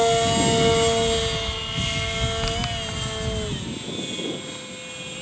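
Durafly Goblin Racer's electric motor and propeller whining at three-quarter throttle just after a hand launch. The pitch holds steady for about three seconds, wavers, drops, and fades as the plane climbs away.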